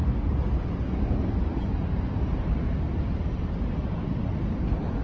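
Airliner's jet engines at takeoff power, heard as a steady low rumble while the aircraft climbs away after takeoff.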